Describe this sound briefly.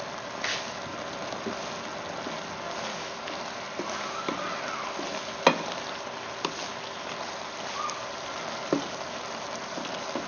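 Squash pieces sizzling steadily in a little liquid in a nonstick wok while a wooden spatula stirs them, with a few sharp knocks of the spatula against the pan.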